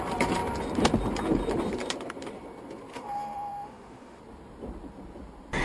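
Vehicle collision heard from a dashcam: a rapid series of crashing impacts and debris clatter for about two and a half seconds, loudest about a second in, then dying away to quieter road noise. Near the end a loud steady rush of engine and road noise starts abruptly.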